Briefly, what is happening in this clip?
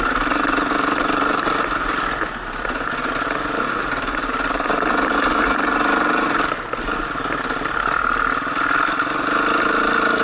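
KTM 350 four-stroke dirt bike engine running under constantly changing throttle on a rough trail.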